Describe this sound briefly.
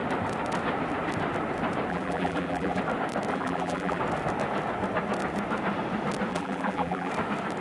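Steam locomotive working a passenger train, its exhaust beat and running sounds steady.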